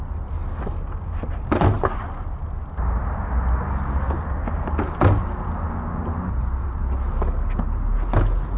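BMX bike riding on a concrete skate park: a steady low rumble of tyres rolling, growing a little louder toward the end, with a few sharp knocks.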